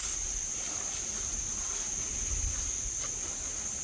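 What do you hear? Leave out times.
A steady, high-pitched chorus of insects.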